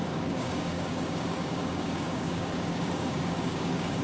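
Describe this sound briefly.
Yanmar 850 rice combine harvester running steadily while cutting rice: a loud, constant engine and machinery drone with a steady hum and a hiss over it, heard up close at the operator's seat.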